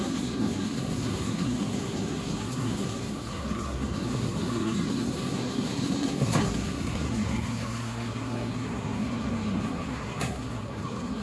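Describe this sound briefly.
Hydraulic power unit of a horizontal scrap metal baler running steadily: the electric motor and hydraulic pump hum with a steady whine as the press's hydraulic cylinders work.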